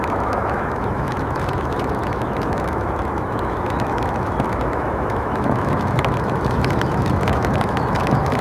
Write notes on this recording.
The Drive Moor Place Woodlands Woodlands Avenue Westfield Grandstand Road, A lark sings, from an unseen perch, somewhere in the rough grass, The squall hits, a chocolate labrador comes to explore, Crows criss-cross the grassland below me